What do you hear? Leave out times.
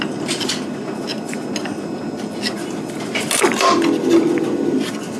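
Marking out a pine board by hand on a wooden workbench.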